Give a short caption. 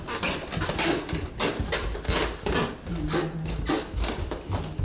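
Footsteps on a wooden floor and down a flight of stairs.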